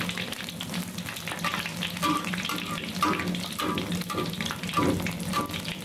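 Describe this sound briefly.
Battered stuffed tofu deep-frying in hot oil in a wok: a steady crackling sizzle, with occasional clicks as a spatula turns the pieces.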